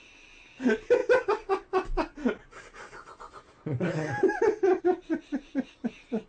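Men laughing hard in two bouts of quick, rhythmic bursts, the first about half a second in and the second from about three and a half seconds in.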